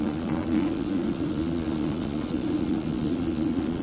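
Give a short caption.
Airbrush setup running while the model's base coat is sprayed: a steady motor hum with an even hiss of air.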